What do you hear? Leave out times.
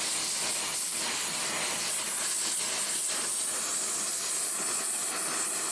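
Oxy-acetylene torch flame burning with a loud, steady hiss as it heats metal in an ingot mold.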